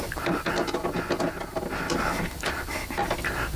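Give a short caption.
Small metal hardware being handled by hand: irregular light clicks, taps and scrapes as screws, hooks and backing plates are fitted and the screws started into a motorcycle saddlebag's lid hardware.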